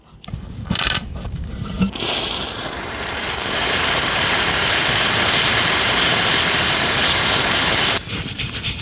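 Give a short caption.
Small steel bearing balls clicking as they are dropped onto a work surface.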